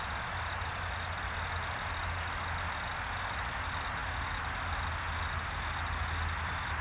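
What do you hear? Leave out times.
Evening outdoor ambience of insects calling: steady high-pitched trills with regularly pulsing chirps, over a steady low rumble.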